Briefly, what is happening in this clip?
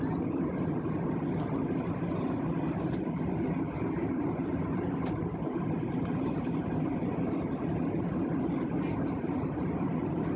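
Steady drone of jet engines and rushing air heard inside an airliner cabin in flight, unbroken and even.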